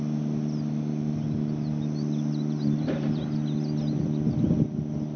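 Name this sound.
motor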